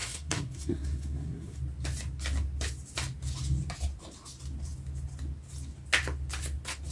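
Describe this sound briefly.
A deck of oracle cards being shuffled by hand: faint, irregular flicks and slides of card against card, over a steady low hum.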